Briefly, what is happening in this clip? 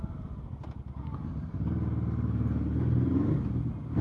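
Motorcycle engine running under way, its pitch rising and falling as it accelerates and eases off. The sound changes abruptly a few times where separate clips are cut together.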